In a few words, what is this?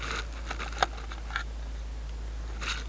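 grass rustling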